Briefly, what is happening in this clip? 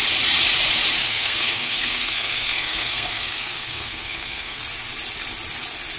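Tamarind water poured into a hot pan of oily fried onion-garlic-tomato masala.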